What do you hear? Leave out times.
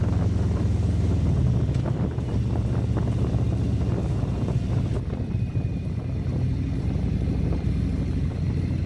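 Motorcycle engine running steadily while riding, with wind and road noise.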